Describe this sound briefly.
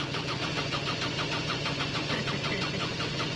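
Motorcycle engine idling steadily, with an even, pulsing beat.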